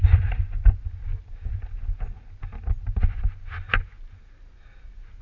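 Mountain bike rolling along a dirt trail: a low rumble from the tyres and wind on the camera, with scattered rattles and knocks from the bike over bumps, the sharpest about three and a half seconds in.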